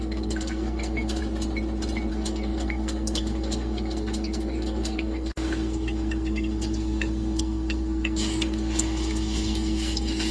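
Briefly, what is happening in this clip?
Hot rendered lard dripping and trickling through a coffee filter into a glass Mason jar.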